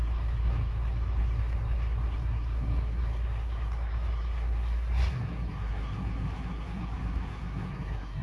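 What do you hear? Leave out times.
Old Ashok Leyland bus's diesel engine running steadily, heard loud from inside the driver's cab.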